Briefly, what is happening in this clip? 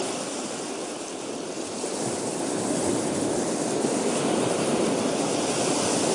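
Ocean surf: a rushing wash of water that swells and falls back several times as the waves come in.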